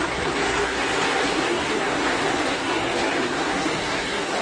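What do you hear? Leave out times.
A loaded light dump truck's diesel engine runs as the truck drives slowly past at low revs.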